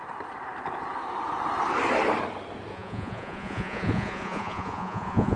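A car drives past on asphalt, its tyre and engine noise swelling to a peak about one and a half seconds in and then fading away. A couple of low thumps follow near the end.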